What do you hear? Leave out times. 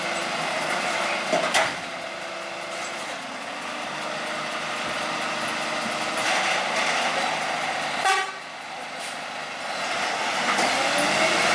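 Volvo side-loader garbage truck's diesel engine running while its lifting arm empties a kerbside bin.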